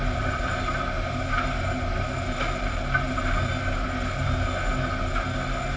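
Sawmill lumber-line machinery running steadily: the low rumble and hum of motors and chain conveyors moving boards, with a few faint knocks of wood about halfway through.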